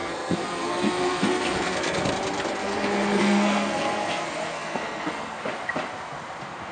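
Merseyrail third-rail electric multiple unit pulling away past the platform, its wheels clicking over the rail joints, loudest as the last coach goes by and then fading as the train draws away.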